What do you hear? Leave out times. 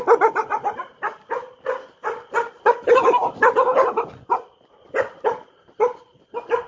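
Dogs barking repeatedly in quick volleys.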